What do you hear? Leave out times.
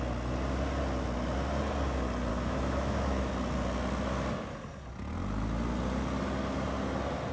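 JCB 3DX Super backhoe loader's diesel engine running while it works soil, its pitch wavering up and down.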